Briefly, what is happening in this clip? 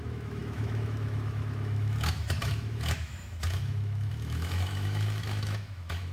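The 1953 Land Rover Series 1's engine, running on the bare chassis and being revved by hand, its pitch rising and falling again and again.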